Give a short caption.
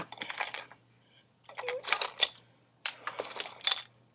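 Small metal jewelry pieces clinking and rattling in several short bursts as they are rummaged through in a container, with some quiet murmured speech.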